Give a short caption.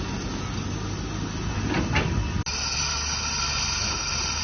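A hydraulic excavator's diesel engine runs briefly.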